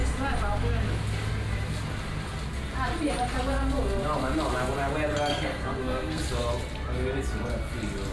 Rome, Viale di Trastevere - 'Caffe' Arabo' bar
(binaural recording)
vigorous conversations of customers and staff of a small cafe. sounds of making coffee, washing dishes, running TV, people dropping by, making quick order, having their shot of coffee, paying, thanking and leaving. all withing a split of a second.
Rome, Italy, 31 August 2014, 10:12